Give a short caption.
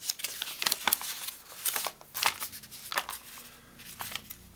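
Rapid, irregular sharp clicks and crackles.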